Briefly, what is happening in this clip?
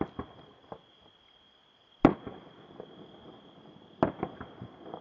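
Fireworks bursting.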